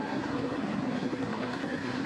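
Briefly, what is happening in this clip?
Double-stack intermodal train passing close by, led by BNSF GE C44-9W diesel locomotives.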